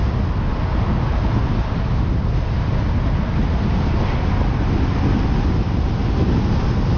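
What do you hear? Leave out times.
Car travelling at speed on a highway.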